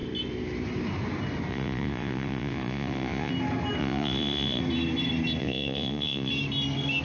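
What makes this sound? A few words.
motorcycle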